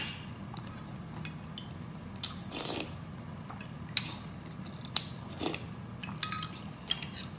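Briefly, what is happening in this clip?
Close-miked eating sounds from a person eating spicy rice noodles: chewing with scattered wet mouth clicks and smacks, a dozen or so.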